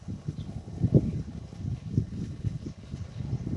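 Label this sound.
wind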